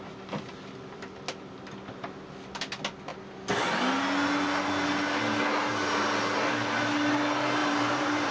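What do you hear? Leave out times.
A few light clicks and knocks.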